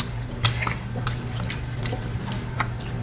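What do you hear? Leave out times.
Bare hands rubbing and pressing a wet marinade into a raw pork leg, giving soft squelching and many small, scattered wet clicks, over a low steady hum.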